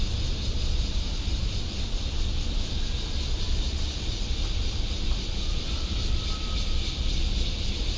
義民路二段380巷57弄, Xinpu Township - High-speed railway train
Cicada, traffic sound, birds sound, High - speed railway tunnel, High-speed railway train passing through
Hsinchu County, Taiwan